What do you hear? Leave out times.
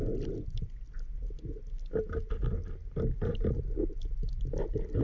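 Muffled underwater sound picked up by a camera below the surface: a constant low rush of moving water.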